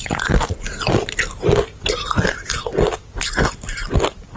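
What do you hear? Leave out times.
Refrozen shaved ice being bitten and chewed: a steady run of sharp, crunchy bites and chews, one after another, with no pause.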